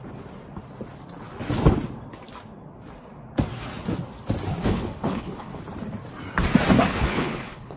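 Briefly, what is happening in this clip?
Cardboard moving box being opened and handled: packing tape slit with a knife, flaps pulled open, and cardboard scraping and rustling as items inside are shifted, with occasional thunks.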